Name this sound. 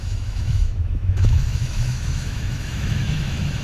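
snowboard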